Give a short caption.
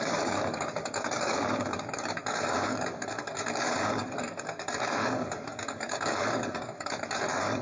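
Twin engines of a sterndrive performance boat running on the trailer, exhausting through the stern tips.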